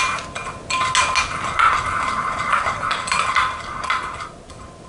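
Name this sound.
spoon stirring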